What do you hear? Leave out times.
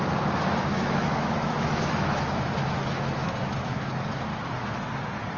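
Passing motor traffic.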